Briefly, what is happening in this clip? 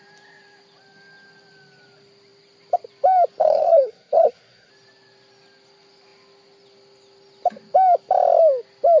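Spotted dove cooing.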